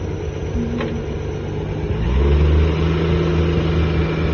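1967 Ford F250's inline-six engine running as the truck pulls away, getting louder about two and a half seconds in.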